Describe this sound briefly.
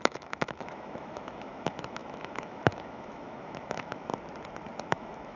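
Steady rush of the flooded Waimakariri River.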